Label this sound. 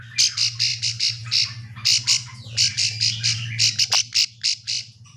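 prinia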